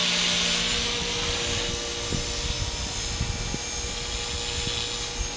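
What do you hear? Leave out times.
Electric T-Rex 450 clone RC helicopter flying at a distance.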